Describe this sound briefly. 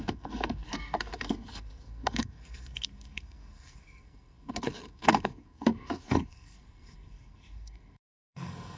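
Plastic trim clips on a VW Passat B6 door panel clicking and snapping as the armrest and window-switch trim is pried off with a plastic trim tool, amid scraping and rustling of plastic. The clicks come irregularly, some much louder than others.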